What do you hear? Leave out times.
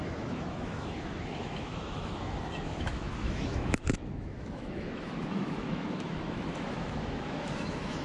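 Wind buffeting the microphone of a head-mounted camera, a steady low rumble.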